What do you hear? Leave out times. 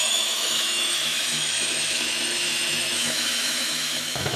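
Compact brushless cordless drill turning a step drill bit, enlarging clearance holes in the aluminium diamond-plate panel of a canopy camper. It gives a few short trigger blips.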